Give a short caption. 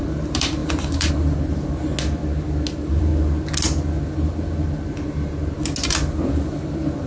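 Rubber bands being pulled off a phone's glass and metal frame, each one snapping or clicking sharply as it comes free. There are several separate clicks over a low, steady hum.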